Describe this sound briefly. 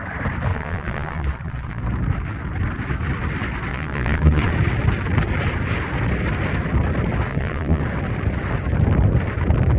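Wind buffeting a phone microphone outdoors.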